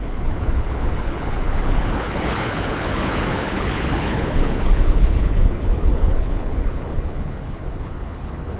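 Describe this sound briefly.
Sea waves breaking and washing up a sandy beach.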